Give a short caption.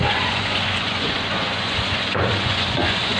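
Chicken offal sizzling in thick sweet-soy bacem sauce in an aluminium wok, the sauce cooking down to dry.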